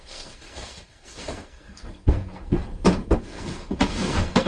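A Hayter rotary lawnmower being wheeled across a wooden floor and lifted onto a metal lift bench: rolling and rattling, then a run of sharp clunks and knocks from about two seconds in as its wheels and deck bump onto the bench top.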